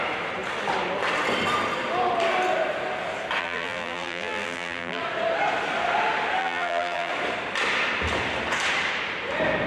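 Ice hockey rink during play: indistinct shouting from players and spectators, broken by several sharp knocks of puck and sticks against the boards and ice.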